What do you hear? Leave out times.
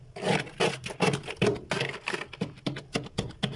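Freezer frost crunching, a run of crisp, irregular crackles and crunches.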